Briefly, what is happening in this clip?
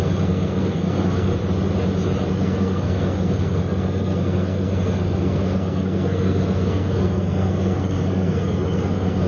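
Steady drone inside an airliner's cabin in flight: engine and airflow noise with a strong low hum.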